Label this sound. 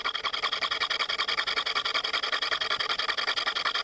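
metal lathe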